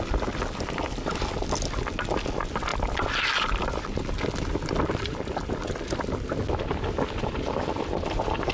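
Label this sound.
boiling pot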